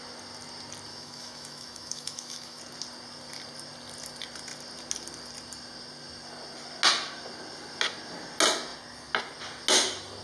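A metal spoon knocking against a ceramic plate while mashing milk-soaked bread cubes: about six sharp clinks, each ringing briefly, in the second half. Before them there are only a few faint ticks over a steady high hiss.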